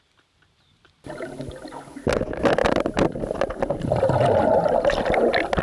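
Underwater sound through a GoPro's housing: muffled churning water and bubbling, with several sharp knocks, starting about a second in after near silence.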